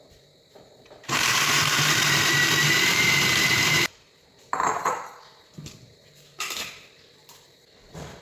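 Sunhouse countertop blender running for about three seconds, chopping sliced lemongrass in water to draw out its oil, then switched off abruptly. A few light knocks and clatters follow.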